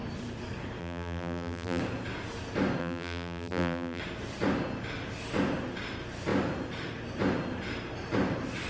Ln., Sec., Zhongyang Rd., Tucheng Dist., New Taipei City - Sound of the Factory
Outside the factory, Sound of the Factory
Zoom H4n +Rode NT4
19 December 2011, 11:41